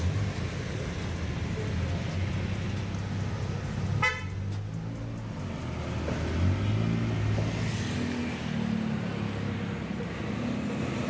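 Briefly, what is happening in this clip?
Car engine running through an aftermarket racing exhaust: a low drone that shifts in pitch as it is revved.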